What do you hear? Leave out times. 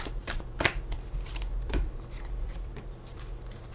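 Oracle of the Angels cards being shuffled by hand.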